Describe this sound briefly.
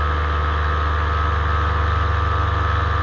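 Paramotor engine and propeller running steadily at a constant throttle in flight.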